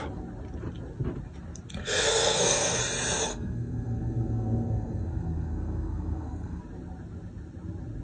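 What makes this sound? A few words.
breathing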